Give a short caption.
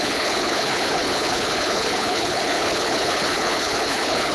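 Hybrid rocket engine, the team's DHX-400 'Nimbus', firing on a static test stand: a loud, steady rushing noise with a faint high whistle.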